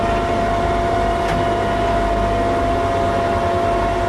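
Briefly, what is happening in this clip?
Veterinary X-ray image-plate reader running as it scans a cassette: a steady machine whine.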